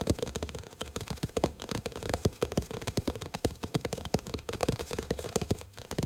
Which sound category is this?
Sound effects > Animals